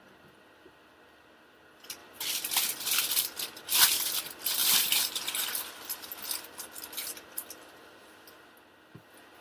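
Plastic packaging crinkling and rustling as it is handled: a dense run of crackles starting about two seconds in and lasting about five seconds.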